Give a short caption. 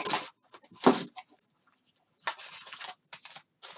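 Plastic wrap and cardboard packaging of a trading-card box being torn off and handled.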